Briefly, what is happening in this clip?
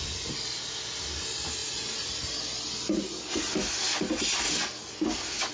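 Vacuum cleaner running with a metal extension wand, sucking leaves, grit and spider webs out of a wooden storage bench. Its steady hiss is broken by frequent clicks and rattles as debris is drawn up the wand and the wand knocks against the wood.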